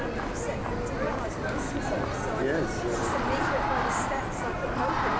High Cross, Truro Cathedral, Truro, Cornwall, UK - St. Piran's Day Celebration
Recorded on Falmouth University Field Trip with students from Stage 2 'Phonographies' module:
Soundfield SPS200 recorded to Tascam DR-680, stereo decode
5 March